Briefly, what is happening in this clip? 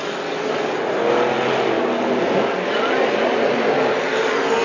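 Dirt-track hobby stock cars racing, their engines running hard. Several engine notes overlap and rise and fall as the cars pass and go into and out of the turns.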